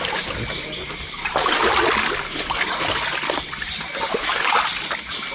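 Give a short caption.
Water splashing and trickling in uneven surges.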